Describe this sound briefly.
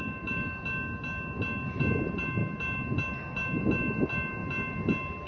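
Distant diesel freight train approaching: a low, uneven rumble.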